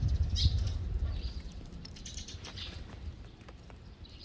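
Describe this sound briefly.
Eurasian tree sparrows chirping in short, scattered calls.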